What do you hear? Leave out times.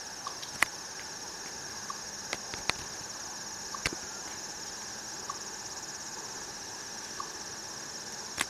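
Steady high-pitched chorus of crickets trilling, with a scattered handful of sharp clicks.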